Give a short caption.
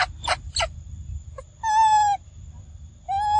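A young macaque giving short, clear coo calls, the begging calls of a baby monkey.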